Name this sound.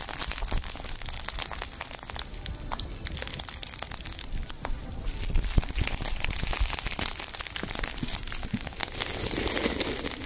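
crackling noise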